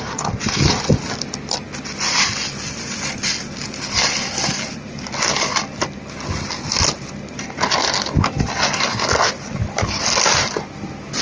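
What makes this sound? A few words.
plastic bag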